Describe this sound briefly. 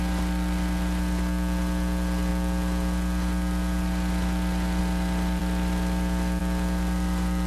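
Steady electrical mains hum in the audio feed, a low drone with many evenly spaced higher tones stacked above it and no other sound standing out.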